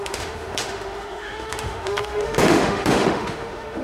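Two loud explosive bangs about half a second apart, a little past the middle, each trailing off in an echo off the street, after a few smaller sharp cracks, over a background of shouting voices in a street riot.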